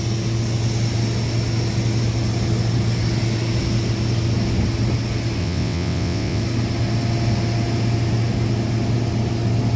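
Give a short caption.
Steady drone of farm machinery: a combine harvester unloading soybeans through its auger into a tractor-drawn haul-out bin.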